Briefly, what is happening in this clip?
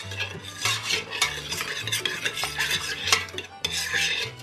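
A metal spoon stirring and scraping tomato paste and water in a stainless steel pressure cooker pot, with frequent clinks of the spoon against the pot, breaking up the lumps of paste.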